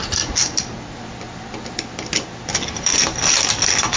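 Light clicks of a hex driver and small metal fasteners against a carbon-fibre quadcopter frame during the first second. After a quiet stretch, about three seconds in, a fast run of light clicks and rattles with a thin high tone begins as the hardware on the arm is worked.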